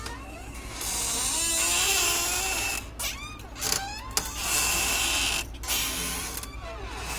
sea room, Novigrad, Croatia - moody tales
built in closet, open windows